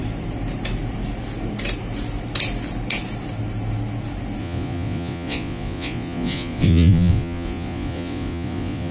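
Large steel tailor's shears snipping through a stiff white buckram strip, giving a few sharp, separate snips. About six and a half seconds in comes a heavier clunk as the shears are set down on the table.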